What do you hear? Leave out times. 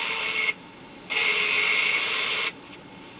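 Small FM radio receiver's speaker hissing with static as it is tuned up through the band below 88 MHz.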